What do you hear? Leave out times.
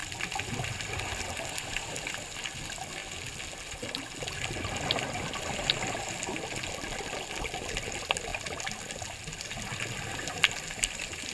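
Scuba diving heard from underwater.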